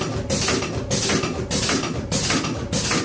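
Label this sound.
staple machine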